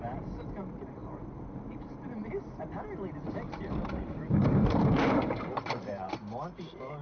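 Road and engine noise from a car, broken about four seconds in by a loud crash lasting under a second, followed by a scatter of sharp clicks: a car collision.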